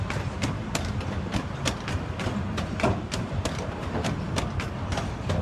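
Wheels of a moving narrow-gauge train clicking sharply over rail joints, about three clicks a second, over a steady low rumble from the rolling cars.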